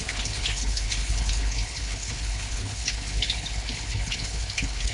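Soya-chunk and besan pakoras deep-frying in hot oil in a kadhai: a steady sizzle with many scattered crackles and pops.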